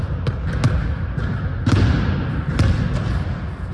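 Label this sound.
basketball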